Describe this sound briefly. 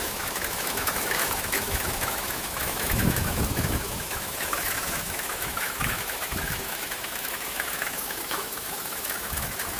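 Hail falling: a steady, dense patter of small hailstones striking the lawn, pavement and front steps.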